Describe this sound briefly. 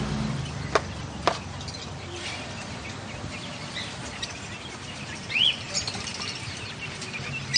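A flock of caged African lovebirds, mostly Fischer's lovebirds, giving short, sharp, high chirps in scattered bursts.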